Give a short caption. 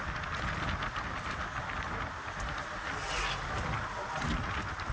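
Road and engine noise inside a moving car.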